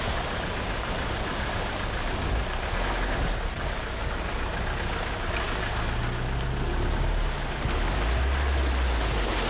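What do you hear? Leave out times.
Land Rover 4x4's engine running at low revs while driving a trail, under a steady rush of wind on the camera microphone, with an occasional knock from the vehicle.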